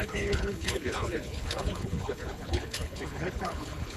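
People talking indistinctly over a steady low outdoor rumble, with scattered light clicks.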